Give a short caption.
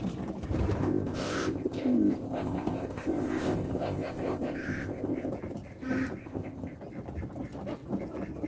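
Homing pigeons cooing.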